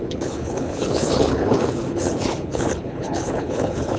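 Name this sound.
noodle slurping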